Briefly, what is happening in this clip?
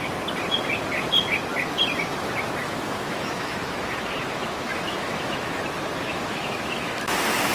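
Steady rush of sea surf washing on a rocky shore.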